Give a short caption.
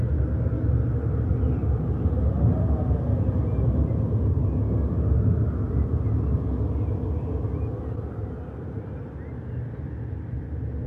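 Background ambience.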